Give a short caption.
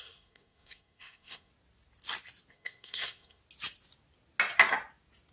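Thin clear plastic slime tub being handled: its lid is peeled off and the tub squeezed as the slime is pulled out, giving a series of short, sharp noises.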